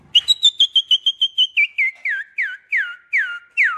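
A series of short whistled notes, fast and level at first, then slowing, with each later note sliding downward so that the series ends lower in pitch.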